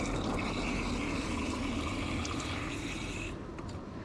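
Water pouring from a cyclist's bottle in a steady stream that slowly grows fainter, thinning out near the end.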